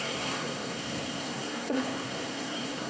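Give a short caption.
Chicken strips frying in olive oil in a pan, a steady sizzle.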